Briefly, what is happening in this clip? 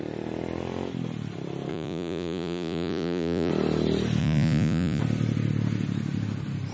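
Motorcycle engine running and picking up speed.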